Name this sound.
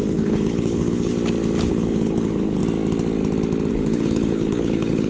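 chainsaw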